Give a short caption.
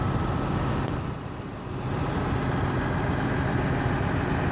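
Massey Ferguson 2680 tractor's six-cylinder diesel engine idling steadily.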